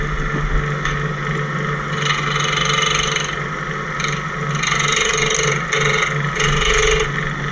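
Wood lathe running steadily at about 1400 rpm with a segmented pear-wood vase spinning on it. From about two seconds in, a gouge brought to the wood adds brief, light hissing scrapes.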